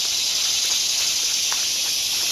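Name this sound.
cicadas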